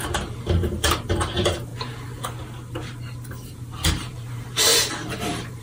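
Paperboard jigsaw puzzle pieces being handled on a hard tabletop: scattered light clicks and slides as pieces are picked up, set down and pressed together, with a few sharper taps about a second in and around four to five seconds in.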